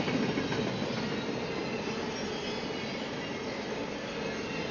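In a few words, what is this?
freight train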